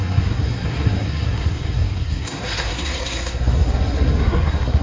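Suzuki Burgman scooter engine starting about two and a half seconds in, with a short burst of noise as it catches, then idling steadily. A low engine hum is there throughout, and a faint high tone comes in near the end.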